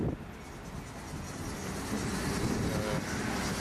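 DSB IC3 diesel multiple unit running in alongside the platform: a steady rumble of engines and wheels with a thin high whine held throughout.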